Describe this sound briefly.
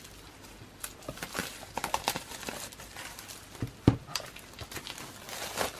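Clear plastic shrink wrap crinkling and tearing as it is peeled off a hardcover photobook.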